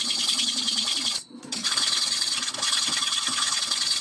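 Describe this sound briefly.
Hand file rasping across a steel lathe tool holder clamped in a vise, filing clearance into the tool slot so the high-speed steel cutter will tilt back. Steady rasping.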